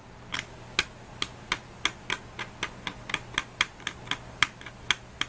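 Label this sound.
craft knife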